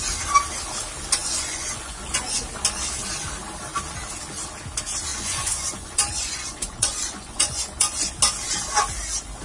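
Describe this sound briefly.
Metal spatula stirring and scraping around a karai (wok) of pumpkin curry, with repeated irregular scrapes and clinks against the pan. Under it the curry sizzles and simmers over an open fire.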